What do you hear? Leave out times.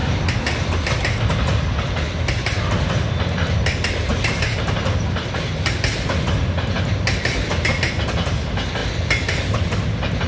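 Freight train of intermodal wagons loaded with lorry trailers rolling past at steady speed: a continuous low rumble.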